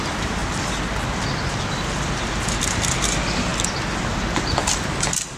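Outdoor crowd and street background noise, steady and even, with a few short sharp clicks and knocks in the last couple of seconds and a brief dip in level just before the end.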